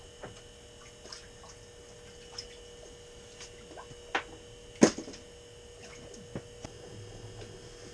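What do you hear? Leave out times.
A steady electrical hum under scattered light clicks and knocks from hands handling fishing gear.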